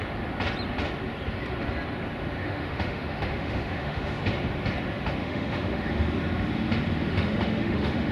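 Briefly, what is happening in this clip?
Softronic Hyperion electric multiple unit rolling through the station, its wheels ticking over the rail joints.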